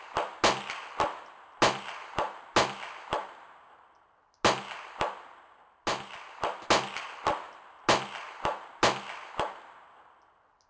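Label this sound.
rifle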